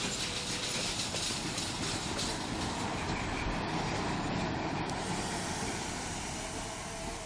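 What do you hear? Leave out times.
BB304-class Krupp diesel-hydraulic shunting locomotive running along the next track, its engine rumbling and its wheels clattering over rail joints in a run of clicks.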